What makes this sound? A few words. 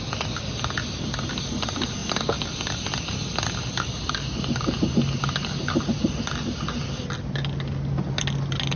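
spray paint can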